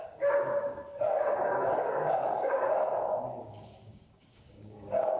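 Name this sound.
dogs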